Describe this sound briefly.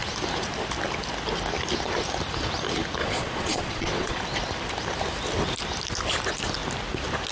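A dog eating from a wooden bowl close to the microphone: chewing and crunching, with sharp clicks and knocks against the bowl.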